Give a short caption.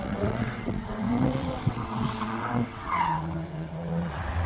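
A drift car's engine revving up and down as it slides through the corners, with tyre squeal.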